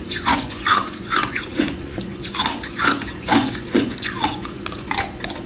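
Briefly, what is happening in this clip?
Hard clear ice, a slab of joined cubes, being bitten and crunched in the mouth.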